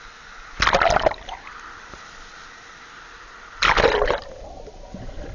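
Water splashing over a camera at the foot of a waterfall, against the steady rush of falling water: two loud bursts of splashing, about half a second in and about three and a half seconds in. With the second the camera goes underwater and the sound turns muffled.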